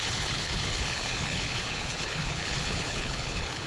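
Salmon fillets and broccoli sizzling in a frying pan over a camping stove: a steady hiss with a continuous low burner rumble underneath.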